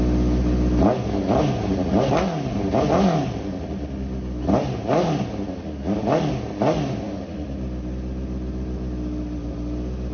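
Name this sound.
motorcycle engine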